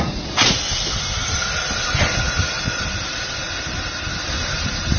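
GWR Manor Class steam locomotive standing at the platform, letting off steam with a steady high hiss. The hiss sets in abruptly just after a sharp click about half a second in.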